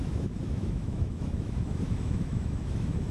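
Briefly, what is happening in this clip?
Car driving at steady speed: a continuous low rumble of wind buffeting and road noise, with no changes or distinct events.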